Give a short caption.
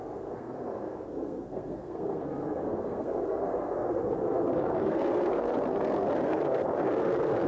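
Twin jet engines of a Martin B-57 Canberra bomber building up after a smoky start.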